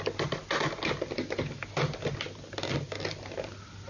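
Irregular clicks and taps of hard clear plastic toy parts being handled and pressed together, as the tabs of the see-through Masterpiece Optimus Prime trailer are fitted into place.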